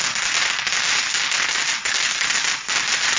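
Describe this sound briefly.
Ground fountain firework hissing and crackling as it sprays sparks.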